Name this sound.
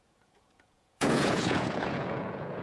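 gunshot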